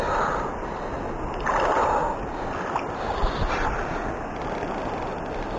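Steady rushing noise of wind on the microphone over flowing river water, swelling a few times, with one sharp knock about three and a half seconds in.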